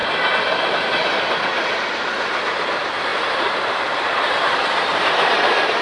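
Freight train cars rolling past, a steady noise of steel wheels running on the rails.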